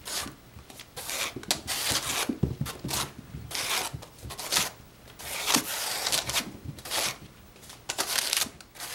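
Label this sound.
kitten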